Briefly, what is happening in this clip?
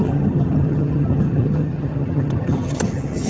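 Passenger train running at speed, heard from its open doorway: continuous rumble of wheels on rail mixed with rushing air.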